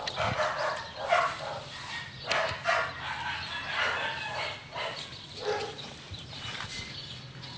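A puppy barking in short bursts, several times, while playing.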